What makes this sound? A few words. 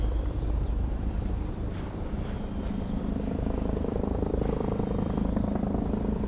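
vehicle engine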